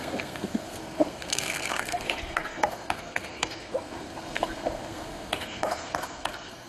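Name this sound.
hand clapping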